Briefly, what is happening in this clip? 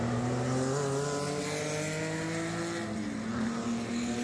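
Vintage racing sports cars with engines over 2 litres accelerating out of a corner and passing one after another. Their engine notes overlap and rise again and again as they pull up through the gears.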